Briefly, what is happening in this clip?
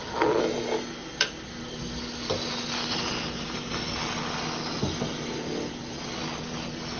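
Wood lathe running with a hand gouge cutting a spinning square blank down to a round cylinder: a steady hiss of the cut over the lathe motor's constant hum.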